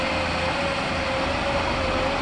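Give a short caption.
Tractor diesel engine running steadily as it hauls a silage wagon, with a constant, slightly wavering whine over the engine noise and faint higher whistles.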